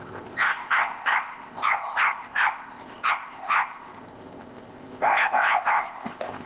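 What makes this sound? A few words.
dog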